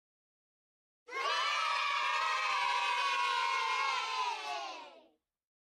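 A crowd of children cheering and shouting together. It cuts in sharply out of silence about a second in, holds for about four seconds, and fades out as the voices slide down in pitch.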